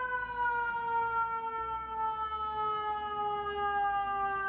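FDNY fire engine's siren: one long wail, slowly falling in pitch.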